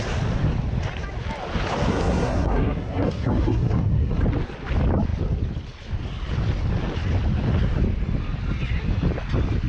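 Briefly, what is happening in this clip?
Wind buffeting the microphone in gusts, over the wash of small surf breaking on the beach.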